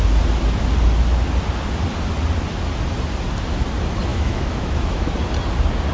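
Wind on the microphone: a steady low rumble under an even hiss of moving air.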